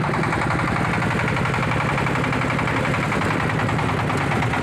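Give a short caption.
Engine of a homemade 4x4 plantation hauler running steadily and loud, heard close up by its belt-driven drivetrain.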